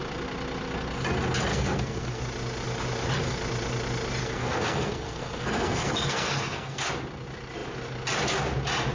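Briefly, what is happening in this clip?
Rear-load garbage truck on a WhiteGMC WXLL chassis working.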